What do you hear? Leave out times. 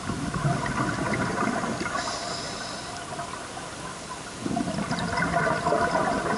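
Scuba diver breathing through a regulator underwater.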